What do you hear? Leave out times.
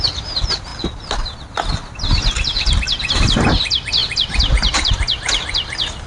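Leafy Madre de Agua branches rustling, with sharp snaps as leaves and stalks are picked off by hand.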